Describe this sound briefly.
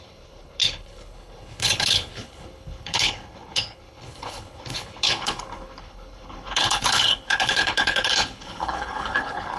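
Glass marbles running down a plastic marble run, with irregular sharp clicks and clattering rattles as they drop and knock through the track pieces.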